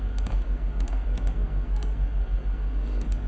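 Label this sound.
computer keyboard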